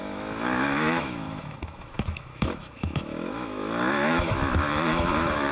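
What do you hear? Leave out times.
Yamaha YZ motocross bike engine, heard from on board, revving up and dropping back over and over as the rider accelerates, shifts and rolls off along the track. Sharp knocks and clatter from the bike are mixed in.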